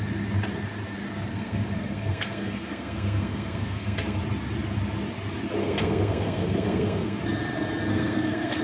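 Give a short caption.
Horizontal ribbon powder mixer running: its electric gear motor hums steadily while the stainless-steel ribbon agitator turns through the powder in the trough.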